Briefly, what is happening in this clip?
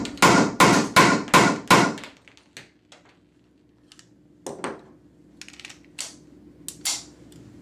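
Weihrauch HW94 blank pistol firing Umarex PTS 9 mm P.A.K. blank cartridges in four rapid strings of about eight shots each, into a plastic-wrapped catch box. Lighter clicks and knocks fill the gaps between strings.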